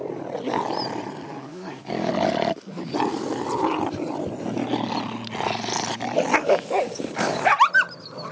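Wolves growling at close range as they jostle and greet one another, with a burst of high rising whines or yelps about seven seconds in.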